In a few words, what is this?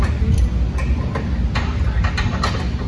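bumper hoop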